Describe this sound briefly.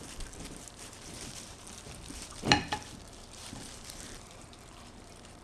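Crackling and rustling as crispy battered hot dogs are torn apart by hands in plastic gloves.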